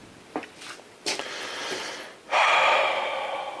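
A man sighs, one long breathy exhale that starts suddenly just past halfway and fades away. A few faint clicks and handling knocks come before it.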